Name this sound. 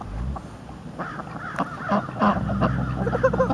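duck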